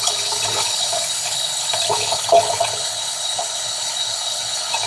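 Tap water running in a steady stream into a small plastic tub, filling it, with a brief knock about halfway through.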